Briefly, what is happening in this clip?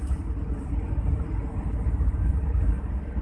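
Coach bus driving, heard from inside the passenger cabin: a steady low rumble of engine and road noise.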